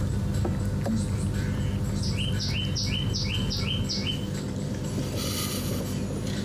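A run of about eight short, high, falling chirps, about three a second, from a bird or a small animal, starting about one and a half seconds in, over a steady low background hum.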